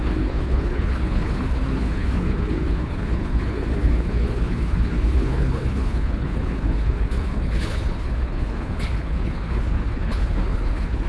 Hsinchu Railway Art Village - Train traveling through
Train traveling through, Sony PCM D50 + Soundman OKM II